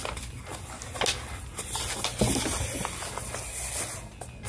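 Pages of a hardcover picture book being turned and the book handled: soft paper rustles and small taps, with one sharp click about a second in.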